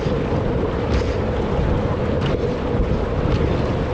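Kayak paddle blades splashing into the river in regular strokes, with the rush of water along a slalom kayak's hull and wind buffeting the microphone.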